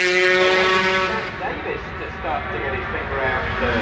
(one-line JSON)
{"title": "Castle Donington, UK - British Motorcycle Grand Prix 2003 ... 250 ...", "date": "2003-07-12 15:10:00", "description": "British Motorcycle Grand Prix 2003 ... 250 qualifying ... one point stereo mic to mini-disk ... commentary ... time approx ...", "latitude": "52.83", "longitude": "-1.37", "altitude": "81", "timezone": "Europe/London"}